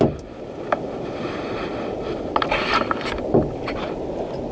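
Several sharp knocks and clunks from handling on the deck of a small fishing boat, the loudest about three and a half seconds in, over a low steady rumble.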